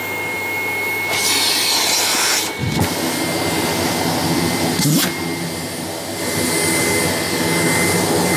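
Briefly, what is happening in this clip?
Canister vacuum cleaner running with a steady high whine while socks and a T-shirt are sucked up its hose. Its loudness shifts as the fabric goes in.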